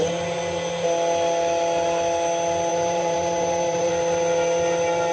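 KNC 91 battery-powered automatic key-cutting machine running its cutter spindle while milling a brass key blade: a steady high whine with overtones. The pitch dips briefly just under half a second in, then settles.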